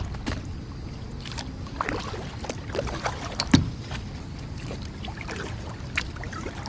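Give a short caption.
Kayak paddling: irregular paddle strokes splashing and dripping, with sharp knocks of the paddle against the plastic kayak hull.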